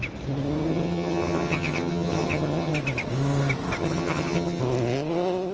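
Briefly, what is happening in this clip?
Rally car engines at full throttle on a gravel stage, climbing in pitch through each gear and dropping back at every shift, over a steady hiss of tyres and spraying gravel, with sharp cracks scattered through.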